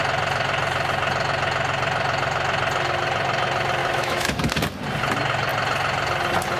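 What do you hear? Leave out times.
John Deere utility tractor's diesel engine running steadily while the loader and grapple work.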